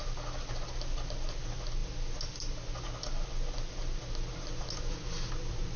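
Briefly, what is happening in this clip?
Light ticks and clicks of a stylus on a pen tablet as words are handwritten, over a steady low hum.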